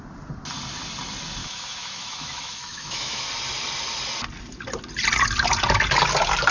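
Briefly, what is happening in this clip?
Water running from a kitchen tap into a sink.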